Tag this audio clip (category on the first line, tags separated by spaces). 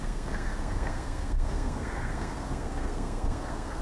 Soundscapes > Nature
alice-holt-forest natural-soundscape sound-installation raspberry-pi Dendrophone weather-data phenological-recording data-to-sound soundscape modified-soundscape artistic-intervention nature field-recording